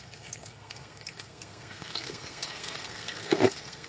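Long-tailed macaques chewing and handling soft food: an irregular patter of small wet clicks and smacks. One louder short sound comes about three and a half seconds in.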